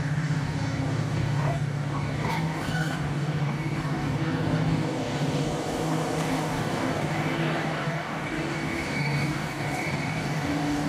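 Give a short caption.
Class 55 Deltic diesel locomotive pulling away with its train, its twin Napier Deltic two-stroke engines giving a steady deep hum.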